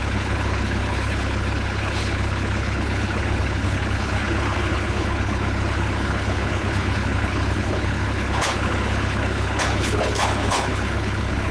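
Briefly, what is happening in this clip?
Heavy diesel engines running steadily at idle: a Doosan DX55W wheeled excavator close by.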